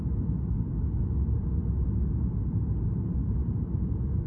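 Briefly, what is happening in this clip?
Steady low rumble of engine and airflow noise heard inside the cabin of a Boeing 737 MAX 8 in flight, from its CFM LEAP-1B engines, with a faint steady hum running through it.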